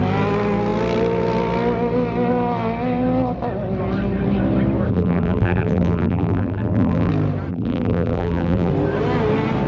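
Several side-by-side UTV racing engines revving as the cars race over the jumps, their pitch climbing and falling with the throttle, with a dip and swell about six and a half seconds in.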